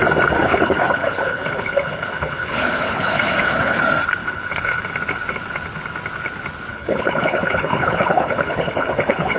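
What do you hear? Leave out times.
A scuba diver breathing underwater through a regulator: three slow breath cycles, each a short, sharp hiss of inhalation and a longer rush of exhaled bubbles. A faint steady high tone runs underneath.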